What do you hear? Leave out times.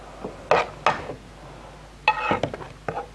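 A metal spoon clinking and scraping against a frying pan as onion and garlic are stirred into a little oil, in a series of sharp knocks at irregular intervals.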